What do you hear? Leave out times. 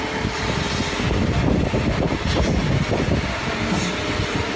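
Concrete pump truck and ready-mix truck running together during a pour, a steady diesel and hydraulic drone.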